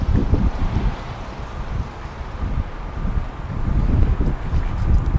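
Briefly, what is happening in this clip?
Wind buffeting the microphone outdoors: an irregular, gusty low rumble that swells and fades.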